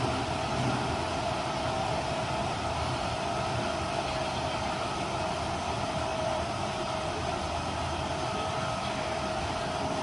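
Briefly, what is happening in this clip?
Interior running sound of a Tokyo Metro 05 series subway car with Mitsubishi IGBT-VVVF traction equipment.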